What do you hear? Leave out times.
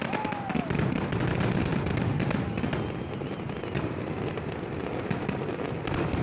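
Fireworks display: a rapid, dense barrage of bangs and crackles.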